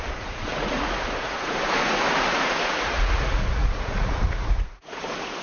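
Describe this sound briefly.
Small waves breaking and washing up the shore, with wind buffeting the microphone in a low rumble.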